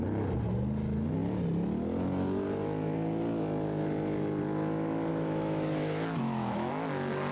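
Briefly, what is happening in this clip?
Trophy truck race engines revving hard and passing by, their pitch repeatedly climbing and dropping.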